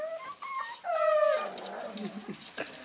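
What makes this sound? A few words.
puppy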